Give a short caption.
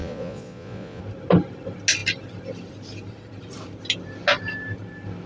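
Scattered clicks and light knocks of a metal-finned CPU cooler, its plastic shroud and a hot glue gun being handled and set down on a work mat.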